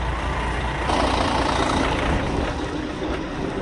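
A heavy vehicle's engine running nearby, a steady low rumble, with a rushing noise that swells up about a second in and eases off over the next couple of seconds.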